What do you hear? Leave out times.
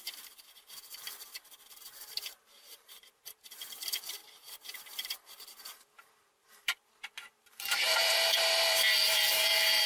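Wax polish being rubbed by hand into a chestnut wood plate on a stopped wood lathe: faint rubbing and scratching.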